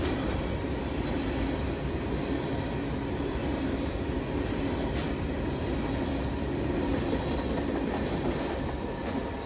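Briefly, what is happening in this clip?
Covered hopper cars of a freight grain train rolling past, steel wheels on rail making a steady heavy rumble with a few sharp clicks.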